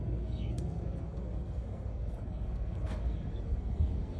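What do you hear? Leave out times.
Outdoor ambience: a steady low rumble, with faint short falling chirps scattered throughout and a few sharp clicks.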